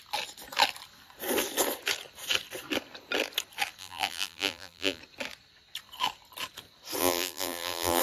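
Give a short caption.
Close-up chewing and crunching of mouthfuls of spicy chili-oil chicken and rice.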